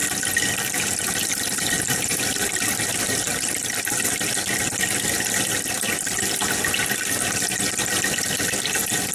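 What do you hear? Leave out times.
Aquarium water bubbling and trickling steadily, from a stream of air bubbles rising through the tank, with a fine crackle of small bubbles.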